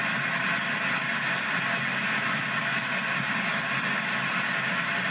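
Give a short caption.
P-SB7 ghost box sweeping the FM radio band in reverse, its speaker giving a steady hiss of radio static as it jumps from frequency to frequency.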